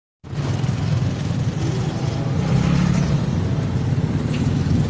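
Motorcycle engine running steadily while riding, heard from the bike itself with wind noise on the microphone; it starts suddenly just under half a second in, after a brief silence.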